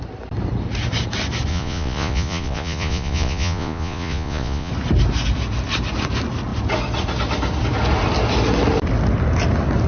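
Irregular scraping and rubbing from hand work at the front of the engine, by the crank pulley, with one low knock about five seconds in.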